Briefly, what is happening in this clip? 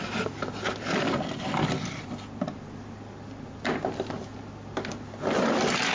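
Cardboard box and plastic packaging handled as a toy airliner is unboxed.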